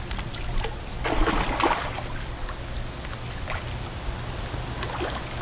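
Crevalle jacks striking cut bait at the water's surface: a few splashes and swirls, the largest about a second in, over a steady low rumble.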